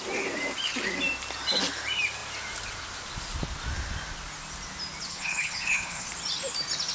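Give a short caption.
Birds singing outdoors.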